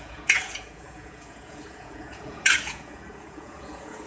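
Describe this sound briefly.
Metal spatula scraping and clanking against a large wok as fried noodles are stir-fried and tossed. About a dozen sharp, irregular clanks fall between stretches of scraping.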